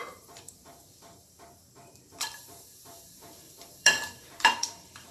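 Bay leaves, cardamom pods and cinnamon sticks sizzling and crackling in hot ghee and oil in a nonstick kadai. A metal spatula knocks against the pan several times in the second half, loudest twice about half a second apart.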